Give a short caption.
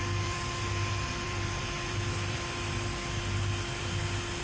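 Steady hum of running machinery.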